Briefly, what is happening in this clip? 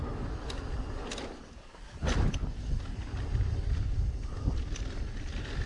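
Wind buffeting the microphone of a mountain bike's action camera and tyres rolling on a dry dirt trail as the bike descends at speed, with sharp knocks from the bike over bumps.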